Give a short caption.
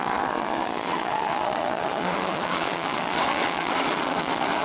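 A pack of street stock race cars running flat out around an oval. Their engine notes are mixed together and rise and fall as cars pass and go through the turns.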